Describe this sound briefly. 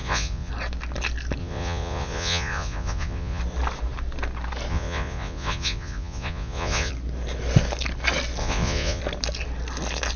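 Close-miked mouth sounds of someone eating chicken biryani by hand: wet chewing and smacking of mouthfuls of rice and chicken, with a few sharp clicks.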